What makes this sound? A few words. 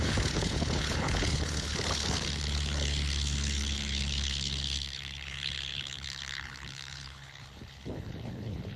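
airplane engine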